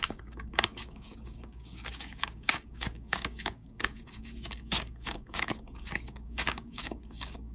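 A deck of tarot cards being shuffled by hand, the card edges giving quick, irregular snaps and clicks, several a second.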